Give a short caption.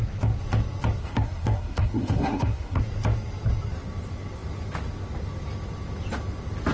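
Heavy Chinese cleaver chopping char siu on a thick wooden chopping block.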